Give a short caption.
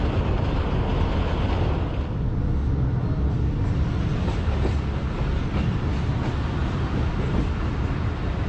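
Passenger train running on the track: a steady, loud rumble with the wheels clattering over rail joints.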